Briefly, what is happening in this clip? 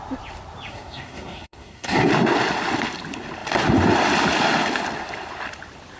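A body plunging into a muddy pond.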